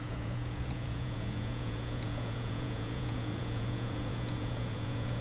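A few short sharp clicks, about one a second and irregularly spaced, over a steady low hum and hiss: a computer mouse being clicked or scrolled.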